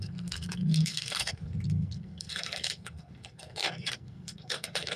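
Small plastic packet crinkling and rustling in the hands as it is handled and opened, in irregular short crackles.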